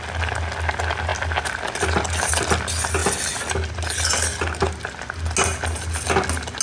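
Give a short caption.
Steel ladle stirring and scraping through thick simmering rice kheer in a steel pot, with small clinks of metal on metal against the pot's side, over a low hum.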